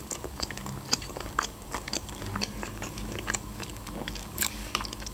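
Close-miked chewing of food, with irregular small crunches and wet mouth clicks.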